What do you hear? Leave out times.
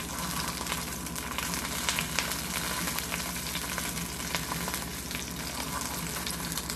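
Steak searing in bacon fat in a cast-iron skillet: a steady sizzle with frequent small crackles and pops of spattering fat.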